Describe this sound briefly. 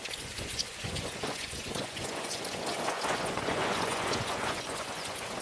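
A dense mass of live eels writhing and slithering over one another around a lump of paste feed, making a wet, rain-like crackling patter.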